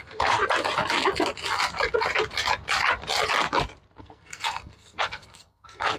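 Long latex twisting balloons squeaking and rubbing against each other as they are twisted and locked into a head-piece frame. The sound is dense for about four seconds, then thins to a few separate squeaks.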